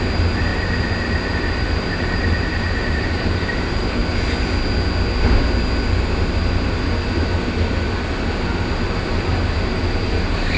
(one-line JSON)
{"title": "Fuxinggang Station, Beitou District, Taipei City - MRT trains arrive", "date": "2012-11-08 10:53:00", "latitude": "25.14", "longitude": "121.49", "altitude": "10", "timezone": "Asia/Taipei"}